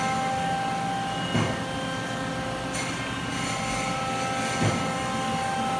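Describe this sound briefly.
Hardinge Conquest T-42 CNC turning center running, a steady whine made of several pitches over machine noise.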